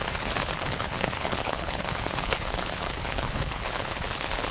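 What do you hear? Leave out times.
Steady rain falling, an even hiss of drops with no break.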